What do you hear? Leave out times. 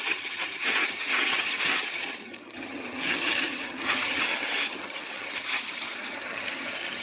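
Plastic bag rustling and crinkling as it is turned over and shaken to empty worms in compost into a plastic cooler, with a crackle of many sharp little strokes.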